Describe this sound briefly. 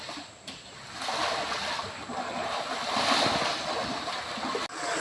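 Water splashing and sloshing as two elephants wrestle and roll in a muddy stream, over the stream's steady flow.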